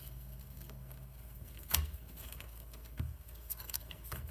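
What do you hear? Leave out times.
Scattered small metallic clicks and clinks of pliers, a soldering iron and wires being handled on an old tube radio's sheet-metal chassis, with a few sharper taps.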